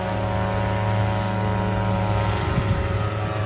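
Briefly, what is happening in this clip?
Yamaha unmanned crop-spraying helicopter flying low as it sprays pesticide, its small engine and rotor droning steadily with a whine of higher overtones.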